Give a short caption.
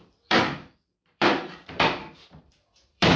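Heavy blows hitting a kitchen as it is smashed up.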